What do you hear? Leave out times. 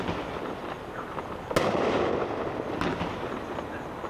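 A 40-shot, 500-gram consumer firework cake (repeater) firing shot after shot.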